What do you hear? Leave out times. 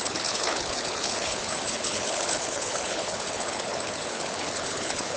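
Insects chirring faintly in the background.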